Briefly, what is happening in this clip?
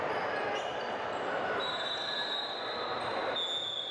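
Basketball shoes squeaking on a gym court during play.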